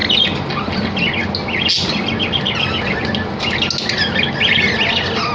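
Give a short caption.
A small flock of caged Java sparrows calling, with short high chirps and chip notes coming irregularly throughout.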